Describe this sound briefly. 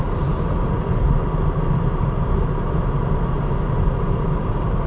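2024 Porsche Cayenne on the move: steady road and tyre noise with a low engine hum.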